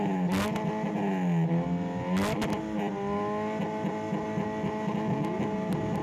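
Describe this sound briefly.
Supercharged Honda Civic Si engine revving up and down repeatedly with sharp cracks.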